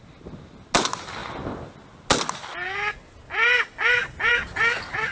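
Two shotgun shots about a second and a half apart, then a duck quacking in a quick, even series of about six quacks.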